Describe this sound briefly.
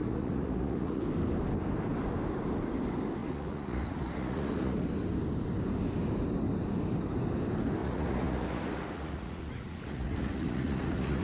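Ocean surf breaking and washing up the beach, with wind rumbling on the microphone.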